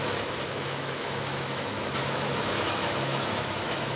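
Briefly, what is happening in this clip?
An engine running steadily.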